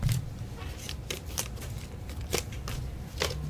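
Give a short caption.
Clear plastic card sleeves and resealable bags crinkling and rustling as trading cards are slid into them, with many small scattered clicks.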